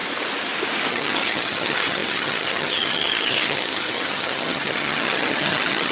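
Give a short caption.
Wind and small waves washing onto a lake shore, a steady rushing noise.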